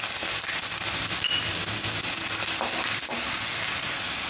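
Crushed garlic frying in hot mustard oil in a kadhai, a steady sizzle with scattered crackling pops, stirred with a spatula as the garlic browns in the tadka.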